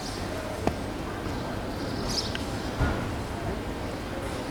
Rue Gabriel Péri, Saint-Denis, France - Intersection of R. Lanne + R. Gabriel Péri
This recording is one of a series of recording, mapping the changing soundscape around St Denis (Recorded with the on-board microphones of a Tascam DR-40).